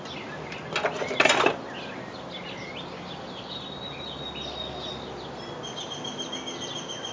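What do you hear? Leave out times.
Birds chirping over steady outdoor background noise.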